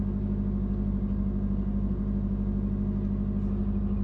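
Subaru Forester GT's twin-turbo flat-four engine idling steadily while it warms up from a cold start, heard from inside the cabin.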